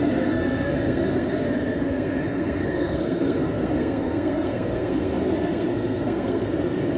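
Propane jet burner running at full flame with a steady, loud rushing noise, just lit to bring the crawfish boil water back up to a boil.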